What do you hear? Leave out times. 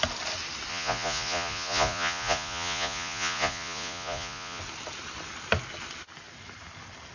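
A utensil stirring chicken pieces in oil and butter in an enamel tin dish, with many sharp clicks and scrapes against the dish over a steady sizzle of frying.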